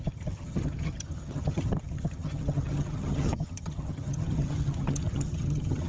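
Wind buffeting a chest-mounted action camera's microphone as a 2018 Giant Reign 2 mountain bike rides a rocky trail: a steady low rumble with scattered clicks and knocks from the bike rattling over the ground.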